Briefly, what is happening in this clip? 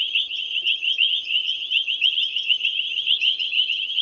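Dense night chorus of calling insects: a continuous high-pitched trilling, with fainter, higher buzzes from other insects coming and going.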